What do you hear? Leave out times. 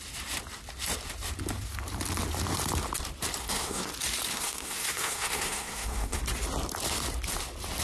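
Dry reed stems rustling and crackling as they are pushed into a reed thatch.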